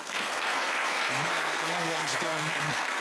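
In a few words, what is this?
crowd applause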